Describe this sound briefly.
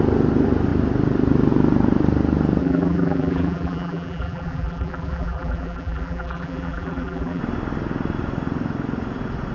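Outdoor background with a road vehicle passing.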